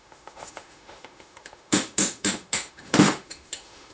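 Ball-peen hammer striking steel on a Datsun steering knuckle during kingpin removal: a quick run of about six ringing metal blows, roughly four a second, about two seconds in. Lighter clinks of steel parts being handled follow.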